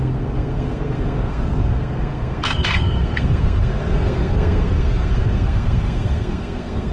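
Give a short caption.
Wind rumbling on the microphone.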